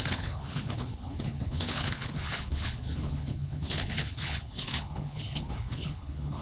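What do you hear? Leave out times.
Hands squeezing and crumbling dry gray clumps and sifting the powder through the fingers: a quick run of gritty crunches and crackles with a hiss of falling grains, over a steady low rumble.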